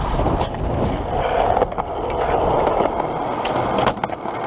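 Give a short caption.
Skateboard wheels rolling on smooth concrete with a steady gritty rush, broken by frequent sharp clacks of the board hitting the ground.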